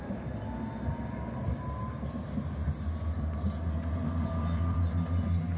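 Tatra KT4 articulated tram passing close by on its track. The rumble of its wheels on the rails grows louder to a peak near the end, with a thin whine gliding slowly upward in pitch.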